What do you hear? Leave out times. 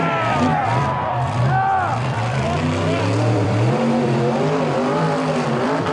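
Rock-bouncer buggy's engine revving hard, its pitch climbing and dropping again and again as the throttle is worked on the rock climb.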